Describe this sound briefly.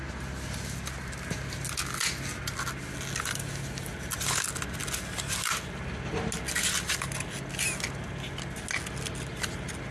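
A small dog biting and crunching at sheets of ice on paving slabs.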